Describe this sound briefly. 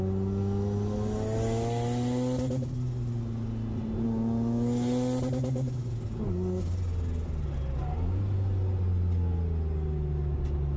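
A Mazda RX-7 FD's single-turbo 13B twin-rotor rotary engine heard from inside the cabin, accelerating hard through the gears again and again. Its pitch climbs on each pull and drops at each gear change, with a short burst of hiss at many of the shifts.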